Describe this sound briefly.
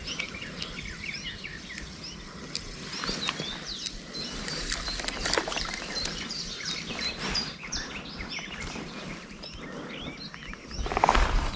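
Outdoor ambience of many small birds chirping and calling over a faint background hiss.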